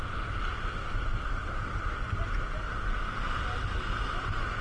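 Sea water sloshing and lapping around an action camera held at the water's surface: a steady low rumble with a constant hiss above it.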